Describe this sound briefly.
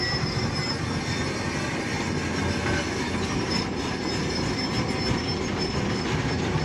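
Tata Hitachi hydraulic excavator's diesel engine and hydraulics running steadily under work, heard from inside the operator's cab, with a thin high whine over the rumble.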